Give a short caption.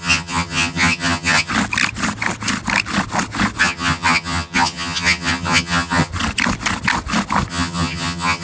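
Bow drill at work: a fired-clay spindle spun back and forth by a wooden bow, grinding into a wooden fireboard in a friction-fire attempt.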